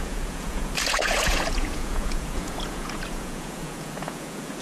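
A channel catfish released into shallow creek water, splashing once sharply about half a second in, followed by fainter sloshing and small water sounds.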